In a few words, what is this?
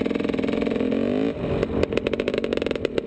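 dirt bike engine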